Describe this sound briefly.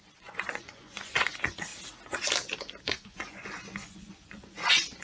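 A stack of comic books and cardboard being handled: irregular light taps, clicks and rustling of paper and plastic.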